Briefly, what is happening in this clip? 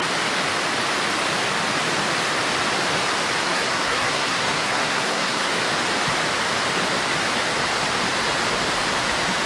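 Steady rushing of a forest stream's flowing water, with no other event standing out.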